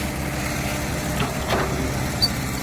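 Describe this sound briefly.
Caterpillar E120B hydraulic excavator's diesel engine running steadily as it digs, with a handful of sharp clanks and thuds from the bucket striking and dumping soil.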